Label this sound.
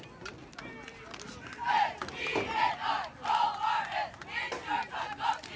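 cheerleaders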